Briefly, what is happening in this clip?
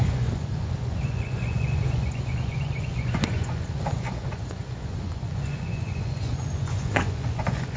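Scattered light taps of goat kids' hooves on wood as they hop on and off a stump and cable spool, over a steady low rumble.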